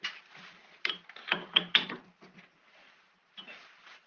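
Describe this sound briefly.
1921 Dalton B4 metal lathe drilling a 1/8-inch pilot hole through a steel bolt with a drill in the tailstock chuck. Irregular clicks and short scraping noises come in clusters.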